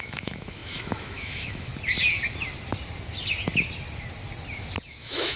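Small birds chirping in short, repeated calls over a steady low rumble of outdoor background noise. A few sharp clicks are heard, and there is a brief rush of noise near the end.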